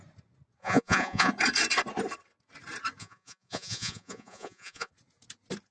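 Thin sheet-steel brake dust shield scraping and rattling as it is handled and worked, in irregular rasping bursts, followed by a few sharp metal clinks of hand tools being picked up and put down.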